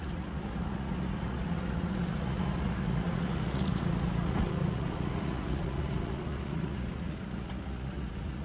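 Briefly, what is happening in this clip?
Steady road-traffic rumble.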